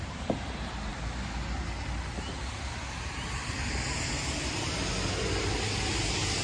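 Street traffic below: a vehicle passing on a wet road, its tyre hiss swelling over a few seconds and then fading. Two soft knocks are heard, one early and one near the end.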